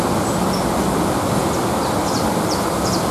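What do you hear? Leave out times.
Steady low rumbling outdoor background noise with no clear single source.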